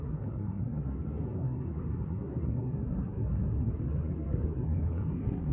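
Steady low outdoor rumble, with a few faint clicks from a cat crunching dry kibble.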